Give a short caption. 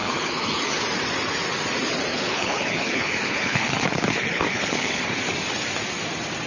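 A swollen, muddy mountain stream in flood, rushing over boulders as a steady noise of water.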